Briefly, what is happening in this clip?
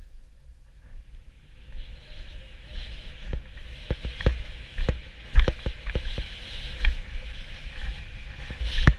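Snowboard sliding and scraping over choppy, tracked-out snow, with wind buffeting the action camera's microphone and sharp knocks as the board hits bumps.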